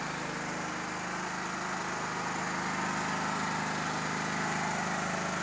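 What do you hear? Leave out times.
Grip 13 hp single-cylinder petrol generator engine running steadily with its fuel valve closed, using up the fuel left in the carburettor.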